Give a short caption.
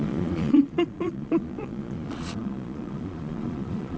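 A steady low rumble throughout.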